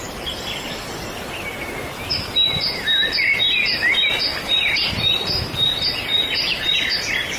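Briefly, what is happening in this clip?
Several songbirds chirping and singing, with repeated runs of quick, high, even notes and scattered short trills, over a faint steady wash of calm sea water.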